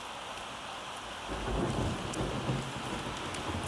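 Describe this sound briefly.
Steady rain falling.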